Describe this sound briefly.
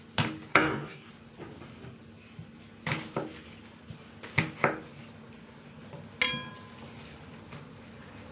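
Kitchen knife chopping an apple on a wooden cutting board: about a dozen irregular sharp knocks of the blade meeting the board, often two close together.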